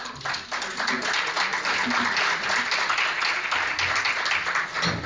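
Audience applauding, a dense patter of many hands clapping that starts just after the beginning and thins out near the end.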